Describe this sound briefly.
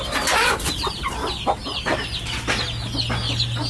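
Chickens clucking.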